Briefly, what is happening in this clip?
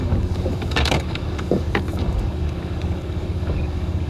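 Boat engine running with a steady low hum.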